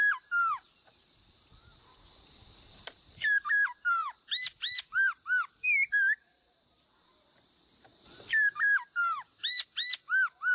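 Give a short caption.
Laughingthrush singing: five bursts of loud, clear whistled notes in quick runs, each note sliding down and back up.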